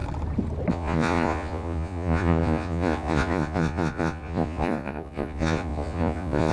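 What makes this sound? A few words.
water on hull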